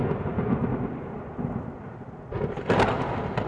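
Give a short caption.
Thunderstorm: thunder rumbling continuously.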